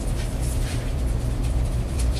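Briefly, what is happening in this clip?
Short, scattered scratchy rustles and taps of hands working pie crust and chocolate chips on parchment paper, over a steady low hum.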